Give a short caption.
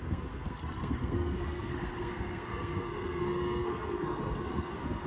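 Electric trains running past on the tracks: a steady low rumble of wheels and motors, with wind buffeting the microphone.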